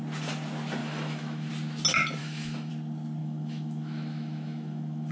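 Metal fork and spoon scraping and clinking against a ceramic plate while cutting a soft cassava cake, with a sharp clink about two seconds in and a smaller one near the end. A steady low hum runs underneath.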